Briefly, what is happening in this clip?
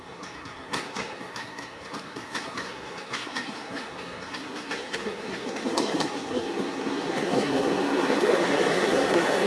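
Koleje Śląskie SN83 diesel railbus approaching with its wheels clicking over rail joints and points.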